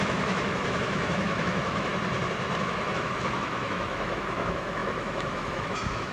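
Heritage steam train's old passenger carriages rolling away on the track, a steady rumble of wheels on rails that slowly fades as the train recedes.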